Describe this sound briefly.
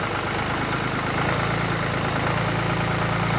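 Tractor engine idling, steady with an even low pulse.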